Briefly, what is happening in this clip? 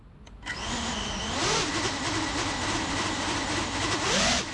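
Brushless motors and ducted propellers of a Cinelog35 FPV cinewhoop drone spinning up in two long bursts.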